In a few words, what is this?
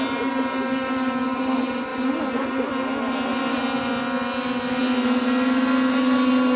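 RC boat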